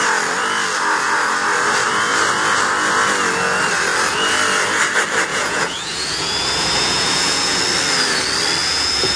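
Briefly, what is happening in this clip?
High-speed 6,000 RPM, 15-amp electric rotary polisher running a cloth buffing wheel against an aluminium wheel rim for the finishing pass. The motor's whine wavers up and down as the buff is pressed and moved over the rim.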